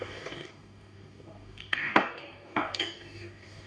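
Person slurping vegetable soup from a bowl held to the lips. Then, about two and three seconds in, sharp clinks and knocks of the ceramic bowl and spoon being set down on the table.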